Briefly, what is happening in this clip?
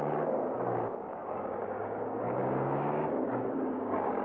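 Tractor engine working hard while driving through deep mud, its pitch rising and falling again and again as the revs change.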